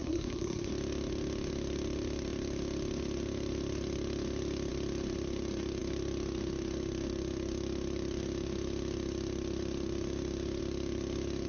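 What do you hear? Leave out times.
Mini bike's small single-cylinder engine running steadily under way.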